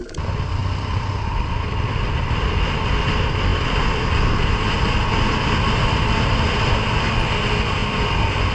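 Muffled underwater water sound for under a second, then a cut to a small motorbike running steadily along a road, with wind rushing past, heard from on the bike.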